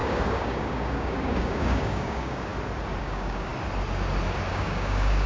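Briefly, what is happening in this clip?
City street traffic: a steady wash of passing road vehicles.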